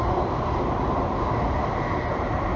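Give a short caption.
London Underground 1996 stock train running through a tunnel, heard from inside the carriage: a steady, loud rumble of wheels and motors.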